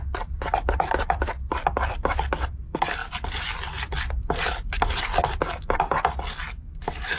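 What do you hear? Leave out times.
Metal spoon stirring wet plaster of Paris in a glass mixing bowl, with quick, repeated scraping and clicking of the spoon against the glass.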